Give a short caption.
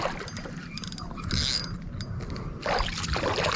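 A fishing reel being cranked in short spells while a hooked smallmouth bass splashes at the surface beside the boat, in a string of brief, irregular splashes and rattles.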